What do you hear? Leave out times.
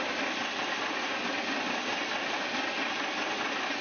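Freight train of covered hopper cars rolling past, a steady rumble and rush of steel wheels on the rails.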